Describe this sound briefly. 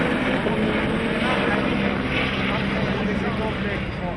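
Rally cars' engines at full stage pace.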